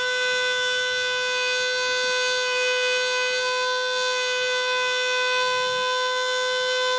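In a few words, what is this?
warning siren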